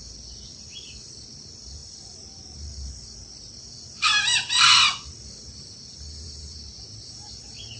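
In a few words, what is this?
junglefowl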